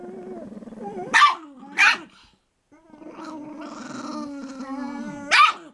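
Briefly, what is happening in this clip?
A Chihuahua and a pit bull growling at each other in play.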